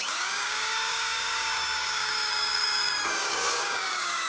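Cordless power drill spinning up and drilling into an aluminum loading ramp, a steady high-pitched motor whine. Its pitch dips about three seconds in and then slowly sinks.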